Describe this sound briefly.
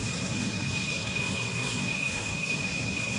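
Freight train cars rolling past on a sharp curve: a steady low rumble of the wheels on the rails, with a thin, high, continuous wheel squeal held over it.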